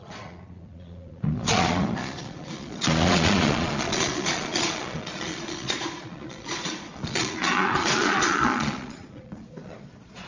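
A bucking bull turned out of a metal chute, bucking and kicking on a dirt arena. A metal gate bangs about three seconds in, the loudest sound here, then hooves thud and kick for several seconds before dying away near the end.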